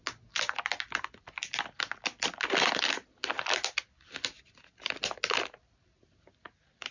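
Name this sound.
snack wrapper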